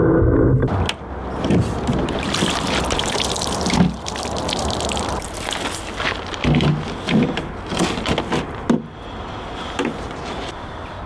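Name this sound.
motor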